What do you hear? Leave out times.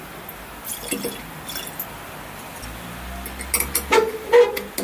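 Fuel poured from a glass bottle into the brass spherical tank of a 1930s Norma 51 camping stove.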